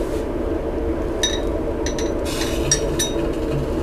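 A few light, ringing clinks of laboratory glassware, grouped through the middle of the stretch, over the steady hum of a fume-hood extraction fan.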